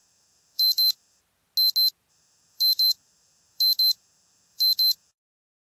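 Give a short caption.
Smartphone alarm beeping.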